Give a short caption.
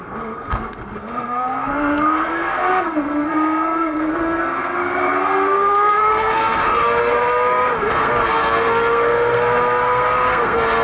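A racing sidecar outfit's engine heard onboard, accelerating hard with its pitch climbing through several upshifts, each marked by a short drop in pitch.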